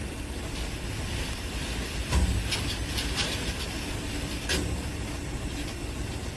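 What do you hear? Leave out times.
Tornado winds and rain battering a train.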